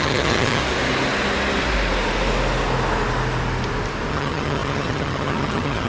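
Road traffic on a city avenue: cars driving past in a steady rumble, swelling as a heavier vehicle passes about two seconds in.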